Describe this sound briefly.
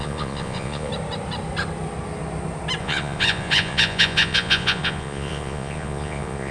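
Oriental pied hornbill calling: a rapid series of short, honking notes, first a softer run.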